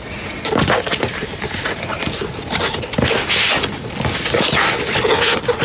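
A large rolled paper poster being unrolled and pressed flat by hand: irregular crackling rustles of stiff paper, loudest about three and a half seconds in.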